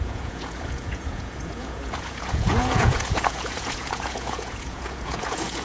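A dog wading and splashing in shallow lake water, with a short rising-and-falling whine about three seconds in.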